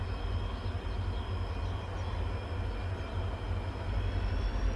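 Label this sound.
diesel locomotive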